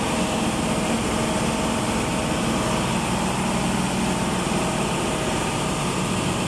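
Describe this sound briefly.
Steady, unchanging din of running diesel engine machinery in an engine room, with a faint hum under a wide even noise.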